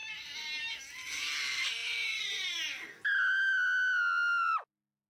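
Meme sound-clip screaming: a wavering, noisy wail that sags in pitch, then a loud, steady, high held scream that drops in pitch and cuts off sharply about three-quarters of the way through, followed by silence.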